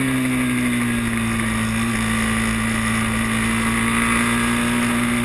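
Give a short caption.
Moto3 race motorcycle engine held at high revs, heard from its onboard camera over a steady rush of air noise.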